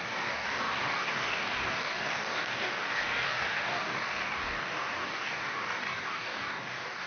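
Audience applauding, starting at once and fading out near the end.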